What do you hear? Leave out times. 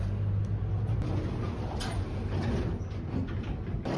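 Lift cabin humming steadily as it runs.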